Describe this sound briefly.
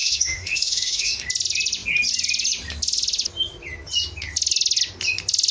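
Caged hill prinia (ciblek gunung) singing.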